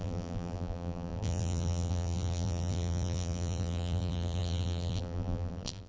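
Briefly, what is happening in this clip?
Dual-arc plasma lighter's electric arc hissing and buzzing steadily.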